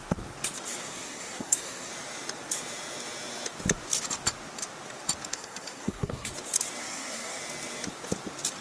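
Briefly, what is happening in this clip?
TIG welding: a steady arc hiss broken by scattered sharp clicks.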